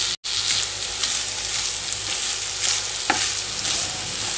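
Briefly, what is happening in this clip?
Vegetable fried rice sizzling in a hot pan over high flame while a wooden spatula stirs it, with a steady frying hiss and a few short scrapes of the spatula against the pan.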